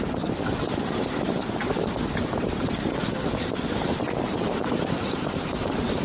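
Street noise heard from a moving bicycle: a steady low rumble of wind on the microphone and traffic, with many small ticks and rattles scattered throughout.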